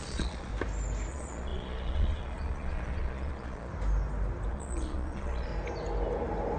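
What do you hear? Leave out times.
Garden ambience: small birds chirping now and then over a low rumble.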